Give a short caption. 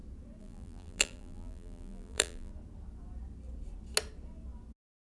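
Five sharp clicks at uneven intervals over a low, steady room hum.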